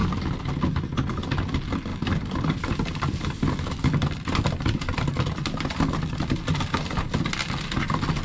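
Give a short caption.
Pigeons pecking feed off a wooden floor close by: a dense, continuous patter of quick taps.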